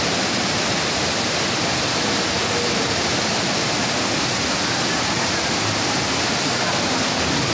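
Steady rush of a waterfall, an even hiss of falling water that does not change.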